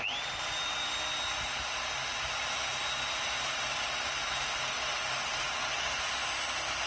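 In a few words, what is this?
drill press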